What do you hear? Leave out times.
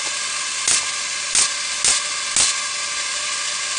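Pneumatic narrow crown stapler firing staples through thin plywood skin into a torsion box frame: seven sharp shots, five in quick succession.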